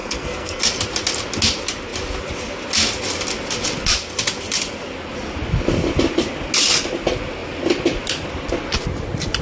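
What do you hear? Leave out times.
Plastic keyboard trim of a Dell Latitude E5420 laptop being pried off by hand: sharp plastic clicks and snaps of its clips coming loose, at irregular intervals and now and then two or three close together.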